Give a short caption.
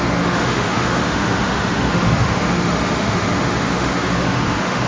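Heavy rain pouring down, a steady hiss.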